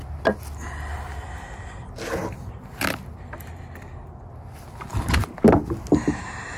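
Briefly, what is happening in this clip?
A series of sharp knocks and thumps.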